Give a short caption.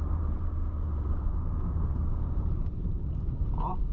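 Volkswagen Polo sedan's engine heard from inside the cabin while driving.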